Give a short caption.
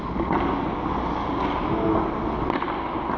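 Ice rink game sound: a steady background of the arena, broken by sharp clacks of hockey sticks and puck.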